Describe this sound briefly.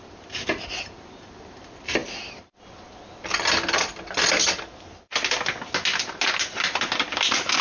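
Kitchen knife cutting kiwi and strawberries on a wooden cutting board.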